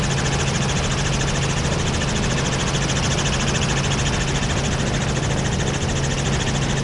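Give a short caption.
Helicopter in flight, heard from a camera mounted on a pole outside the open cabin: a loud, steady drone of rotor and engine with a constant low hum.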